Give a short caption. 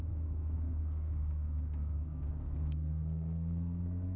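Honda Civic EG5's D16Z6 1.6-litre SOHC VTEC four-cylinder engine with a Sportex exhaust, running under way.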